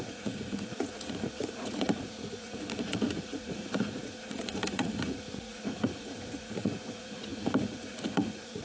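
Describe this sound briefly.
Plastic building bricks clicking and snapping as they are pressed together by hand.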